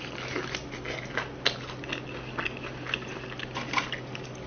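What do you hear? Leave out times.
Close-miked biting and chewing of a cheese-seasoned fried chicken drumstick: crisp crust crunching and wet chewing clicks.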